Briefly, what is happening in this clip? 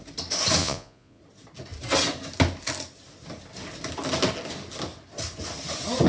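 Cardboard packaging and plastic wrapping being handled while a stroller box is unpacked: rustling and scraping of cardboard flaps and inserts, with scattered knocks.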